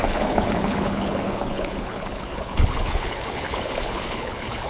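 Small creek running out of a concrete culvert: a steady rush of flowing water, with one low thump a little under three seconds in.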